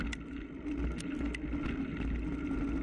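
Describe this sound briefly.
Mountain bike being ridden on a dirt trail, recorded on a GoPro Hero 1: wind rumbling on the microphone, a steady buzzing drone from the rolling bike, and frequent sharp clicks and rattles.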